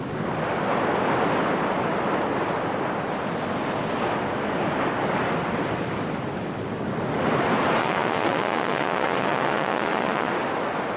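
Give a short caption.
Sea waves breaking and washing up a sand beach in four slow swells.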